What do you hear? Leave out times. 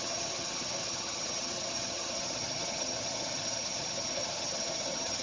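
Vertical belt sander running steadily while a small wooden block is held against the sanding belt to shape its profile: an even whir with a thin, constant high whine over it.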